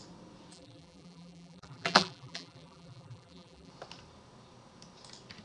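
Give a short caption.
Scattered, irregular clicks of a computer keyboard and mouse being worked at a desk.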